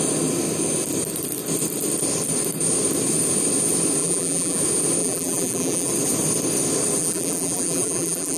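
Steady hissing noise that starts abruptly just after the start and holds unchanged, with a few faint clicks over it.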